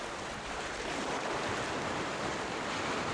Small beach, Sound of the waves, Rode NT4+Zoom H4n
11 July 2012, ~09:00